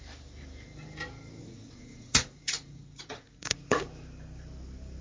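A sharp clank with a brief high ring about two seconds in, then a few lighter clicks and knocks, from the metal bucket and fittings of a well.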